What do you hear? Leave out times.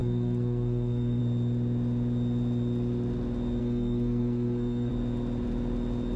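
Twin piston engines and propellers of a Piper Aerostar 700 running steadily in flight, heard from inside the cabin as an even, unchanging drone.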